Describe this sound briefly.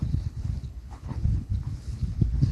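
Wind rumbling in gusts on the microphone.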